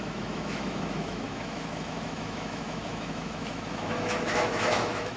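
Toyota HiAce van idling with its air conditioning running: a steady hum, with a brief louder swell of noise about four and a half seconds in.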